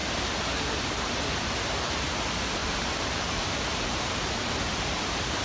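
Steady rushing of whitewater rapids pouring over boulders in a steep river.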